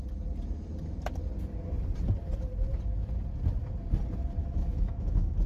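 Road vehicle driving through city streets, heard from inside: steady low engine and road rumble, with a sharp click about a second in and another near the end.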